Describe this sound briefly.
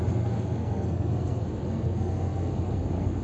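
Steady low drone inside a Scania R500 truck cab at motorway cruising speed: the 13-litre inline-six diesel humming under a constant load, blended with tyre and road noise.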